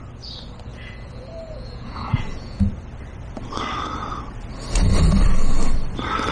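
A whittling knife cutting into a stick for a V cut: a rasping slice about a second and a half long, past the middle, after two faint clicks. Birds chirp faintly.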